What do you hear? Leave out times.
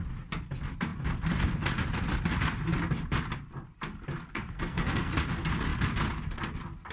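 Hotpoint Ariston front-loading washing machine spinning a badly unbalanced load with one shock absorber removed and no motor tachometer: loud rattling with repeated banging knocks from the drum.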